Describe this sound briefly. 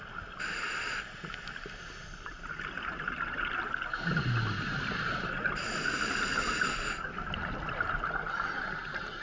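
Scuba diver breathing through a regulator underwater.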